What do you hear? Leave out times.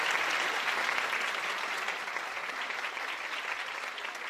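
Audience applauding.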